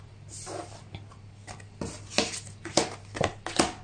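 Oracle cards being handled: drawn from the deck and laid down on a table, a series of soft slides and light taps.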